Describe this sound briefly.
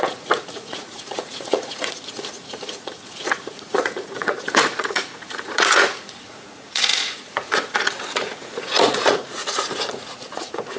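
Screwdriver working screws out of a George Foreman grill's metal top case: irregular metallic clicks and clinks.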